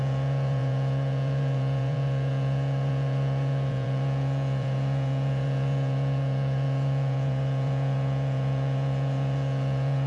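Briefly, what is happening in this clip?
Honda GX50 50cc air-cooled four-stroke outboard driving a kayak, running steadily at high throttle.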